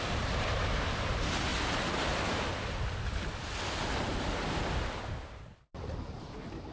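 Small waves washing onto a sandy beach, with strong wind buffeting the microphone. The sound cuts out abruptly about five and a half seconds in, then wind noise on the microphone starts again.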